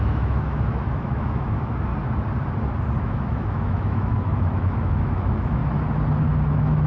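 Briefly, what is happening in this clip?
Steady low rumble of distant motor traffic.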